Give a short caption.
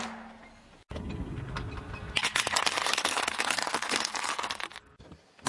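A car tyre rolling slowly over objects and crushing them one after another: a balloon, tomatoes and hollow plastic toy ice-cream cones. The sound comes as a run of separate loud cracking and crunching bursts with short gaps between.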